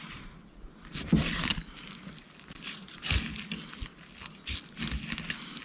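Knife slicing a whitefish fillet down along the rib bones: faint, irregular crunching and clicking as the blade passes over the ribs.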